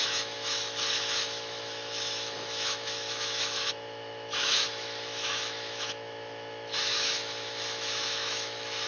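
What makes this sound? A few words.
air blow gun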